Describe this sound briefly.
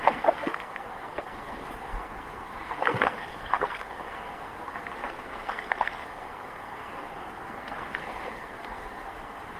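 Steady rush of river water close by, broken by a handful of short splashes and slaps of water.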